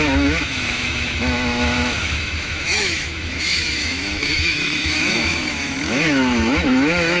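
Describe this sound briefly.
Motocross dirt bike engine under race riding, its revs rising and falling rapidly and over and over as the throttle is worked, with a low wind rumble on the microphone.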